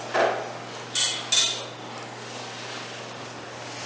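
Thin Bible pages being leafed through on a lectern. A soft knock comes about half a second in, then two crisp page flicks around one and a half seconds in.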